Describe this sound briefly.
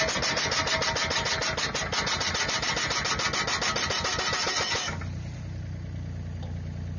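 Hydraulic hammer with a post-driver attachment on a mini excavator, pounding a wooden post into the lagoon bed with a rapid, even run of metal blows.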